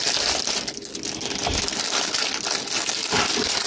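Clear plastic bag crinkling and crackling as hands work a computer mouse out of it. The rustling dips briefly about a second in, and the sharpest crackle comes near the end.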